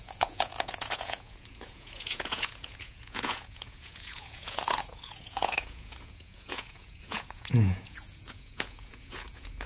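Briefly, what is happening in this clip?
Pop Rocks popping candy crackling inside an open mouth close to the microphone: a dense, fine fizz of tiny pops.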